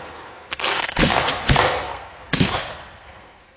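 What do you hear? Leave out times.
Aerial firework shells fired from mortar tubes.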